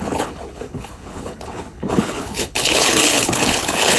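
Tissue paper rustling and crinkling as it is folded back from shoes inside a cardboard shoebox, busier and louder in the second half.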